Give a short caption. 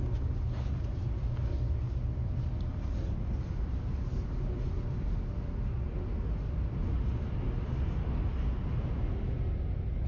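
CRH high-speed train running at speed, heard inside the passenger car: a steady low rumble with a faint hum above it.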